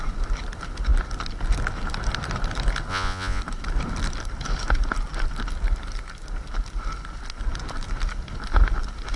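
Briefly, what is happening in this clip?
Cross-country skis sliding in groomed classic tracks, with short clicks of poles planting in the snow, over a low wind rumble on the microphone.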